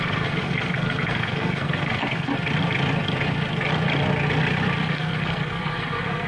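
A vehicle engine running steadily with a low rumble, with one sharp click a little over one and a half seconds in.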